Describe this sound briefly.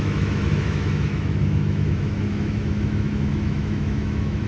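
UD Quester CKE 250 truck's diesel engine running steadily in first gear at normal throttle, heard from inside the cab as an even low hum.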